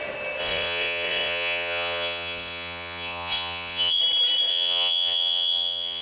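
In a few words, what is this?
alarm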